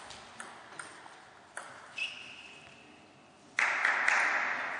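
Table tennis rally: the celluloid ball clicks off bats and table about every half second, then the rally ends and a sudden burst of applause from the hall comes in about four seconds in and slowly fades.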